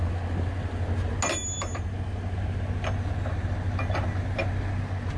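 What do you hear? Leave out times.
Heavy diesel engine of a LiuGong bulldozer running steadily as it pushes dirt.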